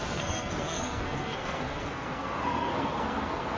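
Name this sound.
engine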